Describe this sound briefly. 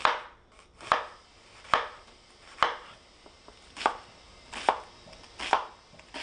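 Cutco kitchen knife chopping an onion on a thick wooden cutting board.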